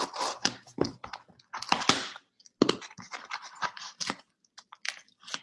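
A small cardboard box and its packing being opened by hand: irregular crinkling, tearing and scraping, with a longer rustle about two seconds in and a sharp snap shortly after.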